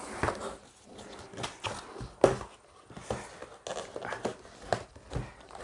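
Cardboard graphics-card box being handled and opened: irregular knocks, taps and scuffs of cardboard, several a second.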